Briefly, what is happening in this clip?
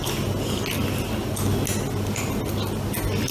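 A boy chewing mouthfuls of mutton biryani eaten by hand, faint, with scattered short soft clicks over a steady low hum.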